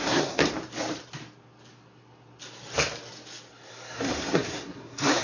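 Brushless electric RC monster truck driven in about four short throttle bursts: motor whirring and tyres scrabbling on the floor, with a couple of sharp knocks.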